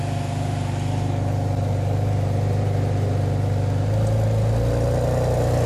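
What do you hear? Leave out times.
Ferrari 599's V12 engine idling steadily.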